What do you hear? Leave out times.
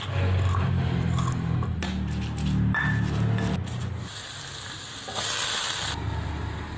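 Home cooking sounds in quick succession: knocking and scraping of a stone pestle in a stone mortar.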